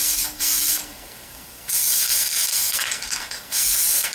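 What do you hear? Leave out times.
Paint being sprayed onto a car body in short hissing bursts, about seven of them.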